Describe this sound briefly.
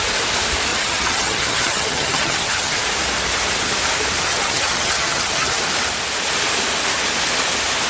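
Small mountain waterfall: a steady rush of falling water, even and unbroken.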